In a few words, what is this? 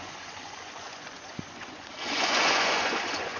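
sea waves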